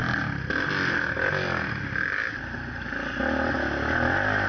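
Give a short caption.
Off-road vehicle engine heard onboard while riding through water and mud.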